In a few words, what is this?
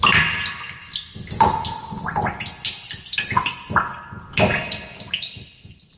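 dripping water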